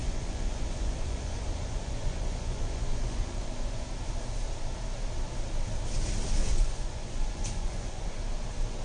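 Inside a bus travelling through a road tunnel: steady low engine and road rumble, with a short hiss about six and a half seconds in and a faint click just after.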